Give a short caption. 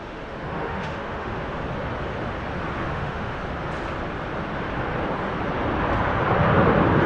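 Boeing 787-9 airliner's jet engines running as it rolls down the runway after landing.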